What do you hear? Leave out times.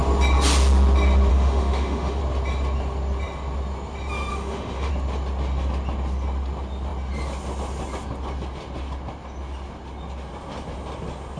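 Metra MP36PH-3S diesel locomotive passing close by.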